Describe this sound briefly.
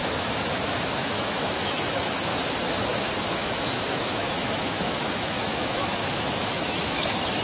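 Dusk lakeside ambience: a steady high-pitched insect trill.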